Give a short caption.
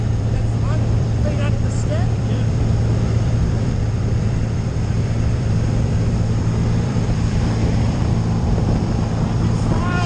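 Single-engine light aircraft's piston engine and propeller running steadily, heard inside the cabin as a loud, even drone.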